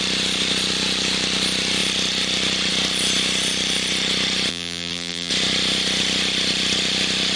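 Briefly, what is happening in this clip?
Electric angle grinder with a grinding disc running steadily against a steel rail head, grinding away the burr (the extra overhanging edge) on the rail: a continuous high whine of the disc on the steel over the low hum of the motor.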